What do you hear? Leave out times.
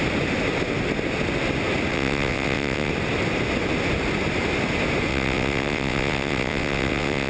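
Helicopter in flight: a steady, unbroken rush of engine, rotor and airflow noise.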